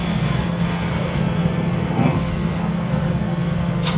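Steady low hum with an even hiss: the background noise of a small-room interview recording.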